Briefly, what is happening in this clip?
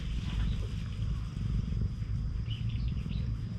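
Stray cat purring steadily right at the microphone as it is stroked, with soft rustles and scuffs of the hand on its fur.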